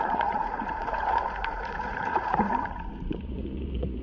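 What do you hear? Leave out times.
Underwater sound picked up by a camera below the surface: a muffled low rumble with scattered knocks and clicks.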